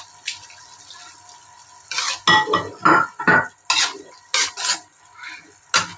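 A spatula stirring vegetables and coconut milk in a wok, knocking and scraping against the pan in a run of sharp clatters that start about two seconds in.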